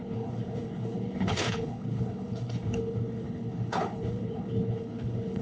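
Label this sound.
knock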